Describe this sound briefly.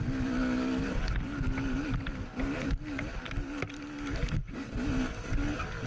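Dirt bike engine revving up and down over and over as it is ridden hard, with heavy wind rumble on the chest-mounted microphone and frequent knocks as the bike bounces over rough ground.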